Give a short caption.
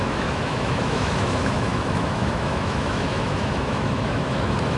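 Ocean surf washing in among shoreline rocks and tide pools, a steady rushing noise, with wind rumbling on the microphone.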